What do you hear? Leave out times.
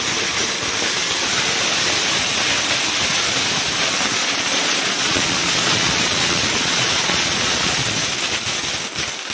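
Ground fountain fireworks spraying sparks: a steady, rushing hiss that goes on without a break.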